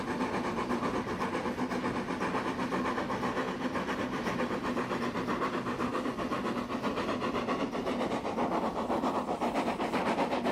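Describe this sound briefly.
Hunslet saddle-tank steam locomotive running, heard from the footplate, with a quick, steady beat of exhaust and running gear.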